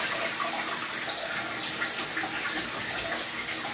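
Kitchen tap running steadily into a pot at the sink as rice is rinsed.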